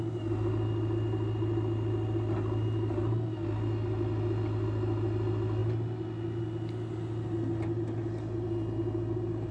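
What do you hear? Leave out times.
JCB 3DX backhoe loader's diesel engine running steadily under working load while the backhoe digs.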